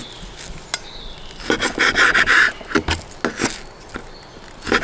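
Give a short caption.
Kitchen knife cutting beef into cubes on a cutting board.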